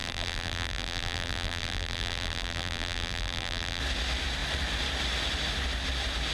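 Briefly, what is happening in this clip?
Helicopter in flight, heard from a camera mounted on its outside: a loud, steady drone of engine and rotor with a deep rumble underneath, unchanging throughout.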